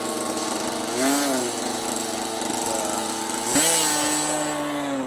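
A radio-controlled model airplane's engine running on the ground, with a short rise and fall in pitch about a second in and a quick throttle-up near the four-second mark that holds for a moment before easing off near the end. A steady high whine runs along with it.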